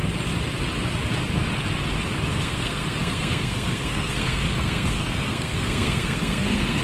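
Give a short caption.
Steady wind rumble on the microphone mixed with road and traffic noise from a vehicle moving through traffic.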